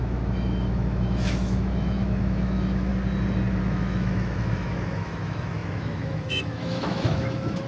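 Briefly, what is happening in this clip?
Diesel engines of a CAT hydraulic excavator and a dump truck running as the truck reverses into place.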